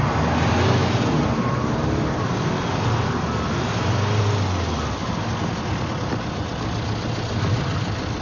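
A van's engine and tyres on the road as it drives close past, loudest about half a second in, then running on more steadily.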